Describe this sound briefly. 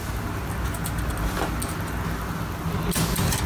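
Small plastic parts of a Strandbeest model kit clicking and tapping as they are handled and fitted together: a few light, scattered clicks.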